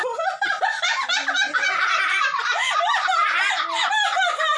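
Two women laughing hard together, high-pitched and without a break.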